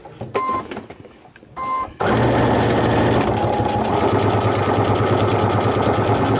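Electric sewing machine sewing a straight stitch around the edge of a fabric applique. It runs, stops after about half a second, gives two short bursts of a few stitches, then runs steadily from about two seconds in.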